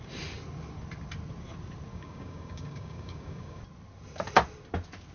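Light clicks and taps of a small label and thin tool being handled against a wooden switch panel, a few faint ones at first and a sharper pair about four seconds in, over a low steady hum.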